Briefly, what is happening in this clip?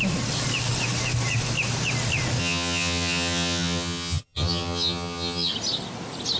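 Wild birds chirping: many short, high calls repeating densely throughout.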